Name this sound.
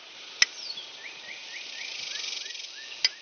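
caulk gun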